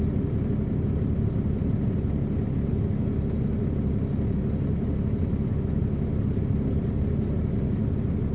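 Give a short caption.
The Caterpillar C13 ACERT inline-six diesel of a 2007 MCI D4500CL coach bus, running steadily at an even pitch, heard from inside the cabin.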